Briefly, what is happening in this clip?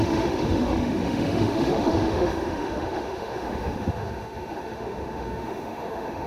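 The Ankara Ekspresi passenger train passing through the station at speed.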